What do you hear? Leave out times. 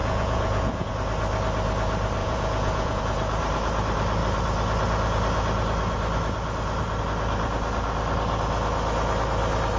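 A Cummins N14 14-litre inline-six turbo diesel in a 2001 Freightliner Columbia is started.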